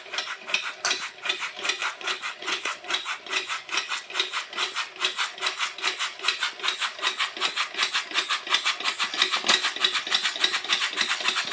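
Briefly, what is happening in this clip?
Alcohol-fired miniature model steam engine running fast: a rapid, even clatter of piston strokes and exhaust puffs.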